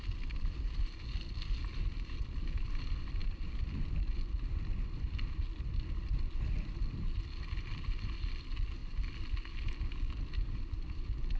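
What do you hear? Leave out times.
Wind buffeting the microphone of a camera riding on a moving mountain bike, a steady rumble with the hiss of the bike's tyres rolling over a dirt track.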